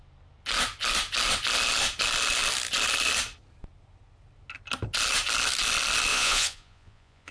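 Cordless impact wrench (Ryobi ONE+ HP) hammering the nut down on an alternator's pulley shaft, in three bursts of about two to three seconds each, with a few short blips before the first.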